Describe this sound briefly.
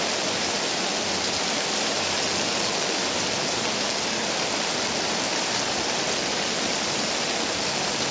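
Heavy rain pouring steadily onto wet pavement and market awnings, a dense, even downpour with no let-up.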